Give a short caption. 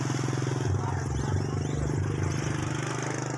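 A motorcycle engine idling steadily, with an even, rapid pulse.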